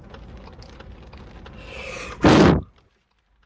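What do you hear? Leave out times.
Light rain ticking on a parked car's windshield and body, many small scattered taps over a quiet hiss.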